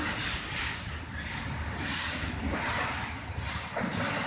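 Autorack freight cars rolling slowly past on the rails: a steady low rumble of wheels on track, with a sharp click near the start and another about four seconds in.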